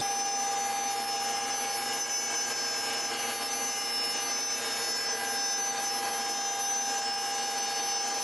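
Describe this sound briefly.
CNC router spindle running at constant speed, a steady whine made of several high tones, while it carves a wooden panel.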